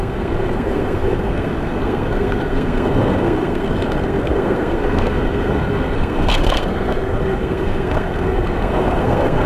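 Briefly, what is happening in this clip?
Steady rumbling noise of a bicycle rolling over paving stones, heard from a camera mounted on the bike.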